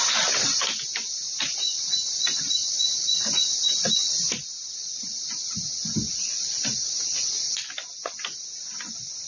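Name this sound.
insects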